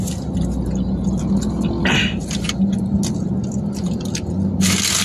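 Steady low hum of a car's idling engine heard inside the cabin, with a brief rustle about two seconds in. A steady hiss comes in suddenly near the end.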